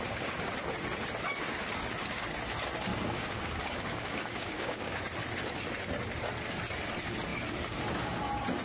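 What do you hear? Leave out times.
A heavy machine running continuously with a dense rattling, grinding clatter over a low steady hum.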